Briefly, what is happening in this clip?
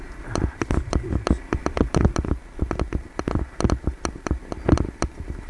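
Road bicycle jolting over stone cobbles.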